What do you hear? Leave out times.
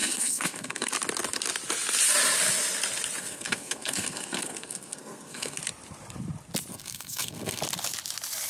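Plastic packet of citric acid crystals crinkling in gloved hands and being torn open.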